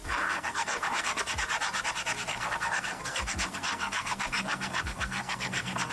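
Soft, scratchy rubbing of a wet paintbrush scrubbing quickly back and forth over watercolour paper, many short strokes a second.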